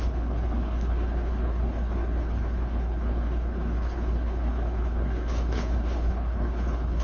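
A steady low hum with a faint hiss over it, unchanging throughout, with a few faint clicks scattered through it.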